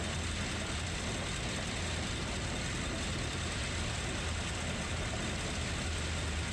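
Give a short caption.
A tractor engine and the Allis-Chalmers All-Crop 60 pull-type combine it tows, running steadily together while threshing soybeans. The engine's deep, even drone blends with the combine's machinery, with no change in pace.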